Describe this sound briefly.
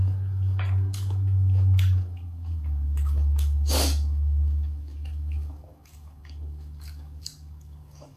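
Close-miked chewing of raw salmon sashimi.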